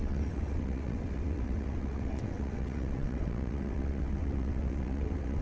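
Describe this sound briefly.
Steady, loud rumble of a car on the move.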